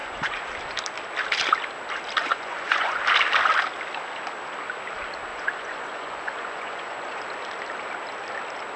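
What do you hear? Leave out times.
A deer sloshing in a shallow muddy wallow as it settles into the water.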